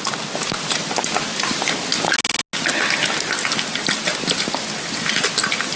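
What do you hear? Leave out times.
Dachshund gnawing and crunching a hard chew stick: faint, irregular crunching clicks.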